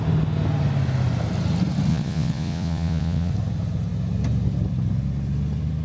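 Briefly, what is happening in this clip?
Engine of an AC Cobra replica roadster rumbling as the car drives slowly past and away.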